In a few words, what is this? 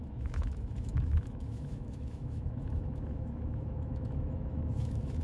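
rumble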